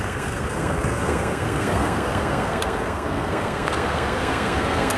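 Small waves washing over a rock shelf at the water's edge, with wind buffeting the microphone: a steady rushing noise. There are a couple of faint ticks about three and five seconds in.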